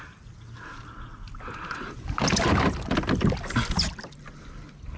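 A hooked largemouth bass thrashing at the surface beside a kayak, a run of loud splashes from about halfway through.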